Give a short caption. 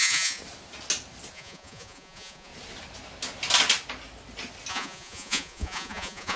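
Metal drawer runners and cabinet parts being handled: repeated clinks, clatters and knocks of metal on metal and on the cabinet base.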